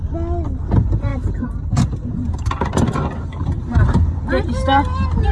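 Steady low rumble of a car heard from inside the cabin, with a few sharp knocks and faint voices over it.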